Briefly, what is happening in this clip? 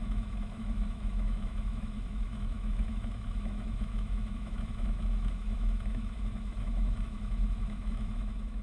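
Robin DR 400 light aircraft's four-cylinder piston engine and propeller running at taxi power, heard from inside the cockpit as the plane rolls along a grass taxiway.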